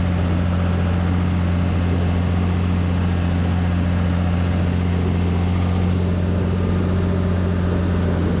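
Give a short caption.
John Deere 3350 tractor's diesel engine running under load, pulling and driving a Zmaj 222 corn picker through standing corn, heard from the cab.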